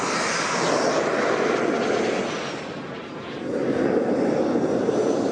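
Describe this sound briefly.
Gas-turbine engine of a radio-controlled model BAE Hawk jet in flight: a steady rushing roar with a thin high whine.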